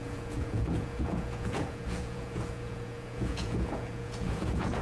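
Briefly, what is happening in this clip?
Kittens scrambling on a sheet-draped bed, with claws catching and fabric rustling and soft knocks as they climb and tussle, over a steady low hum.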